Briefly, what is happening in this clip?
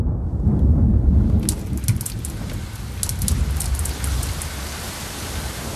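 Thunder rumbling low.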